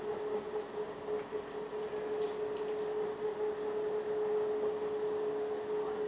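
Tram running along street track at steady speed, heard from inside the car: rolling noise with a steady mid-pitched tone from the drive.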